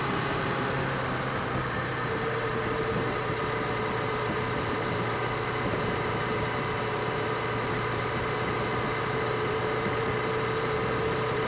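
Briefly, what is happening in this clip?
Motorcycle engine running at a steady cruise, with wind and road noise, heard from the handlebar dash behind the fairing.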